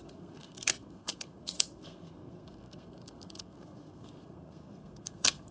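Sharp plastic clicks of LEGO bricks as a brick-built puzzle box is handled and opened. There is a cluster of clicks about a second in and a louder single click near the end.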